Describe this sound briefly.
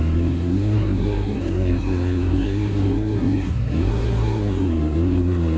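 A 250 cc enduro dirt bike's engine runs under load on a trail climb, close to the rider, its revs rising and falling with the throttle.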